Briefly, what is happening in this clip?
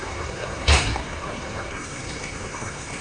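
Chicken gravy boiling in an aluminium kadai over a gas burner: bubbling and spattering pops, with a few sharper clicks.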